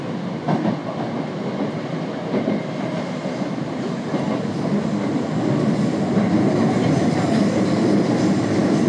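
Osaka Midosuji Line subway train running between stations, heard from inside the car: a steady rumble of wheels on track that grows louder about six seconds in, with a few rail clicks.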